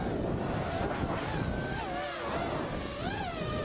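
Small FPV quadcopter's electric motors whining, the pitch sweeping up and down as the throttle changes, over a steady rushing noise. The whine dips and breaks up around the middle, then climbs sharply a little after three seconds in.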